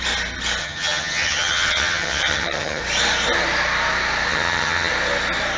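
Brushless electric motor of a 1/16 4WD mini rally car whining, rising and falling with the throttle, as its tape-wrapped tyres slide and skid on the hard floor.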